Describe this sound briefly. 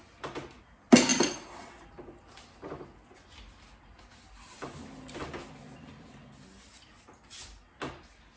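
Handling sounds: scattered knocks and clicks.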